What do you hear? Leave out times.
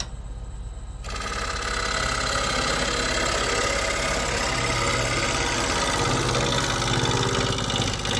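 Turning tool cutting a spinning ash bowl blank on a Laguna Revo wood lathe: a loud, steady rushing scrape while the tool is in the cut.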